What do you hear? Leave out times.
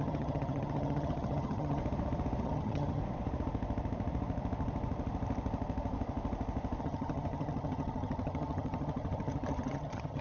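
A vehicle driving along a dirt road: steady engine hum over continuous rumbling road noise.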